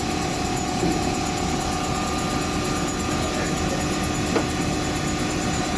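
Steady running hum of a PET preform injection-moulding line: a constant mechanical drone with a few held tones over a low rumble. A light tap about four and a half seconds in as a plastic preform is set down on a scale.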